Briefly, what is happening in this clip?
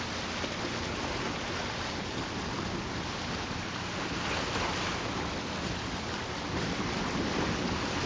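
Steady wind on the microphone over the wash of waves.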